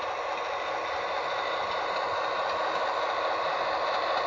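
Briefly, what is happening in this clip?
The Tsunami2 sound decoder in an Athearn HO-scale MP15AC diesel switcher plays the sound of its EMD 645 diesel engine running steadily through the model's small speaker, slowly growing louder.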